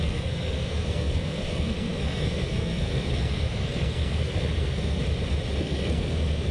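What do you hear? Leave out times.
Loud, steady rushing of water pouring over a small ledge waterfall into shallow river rapids, with a strong low rumble.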